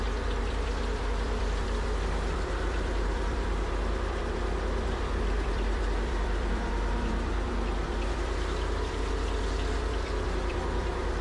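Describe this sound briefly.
Fishing boat's engine running steadily, a constant low-pitched drone with no change in speed.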